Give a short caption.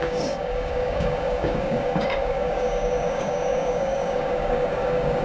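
Milling machine running with a steady hum.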